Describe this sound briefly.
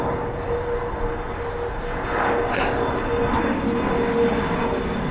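An airplane passing over.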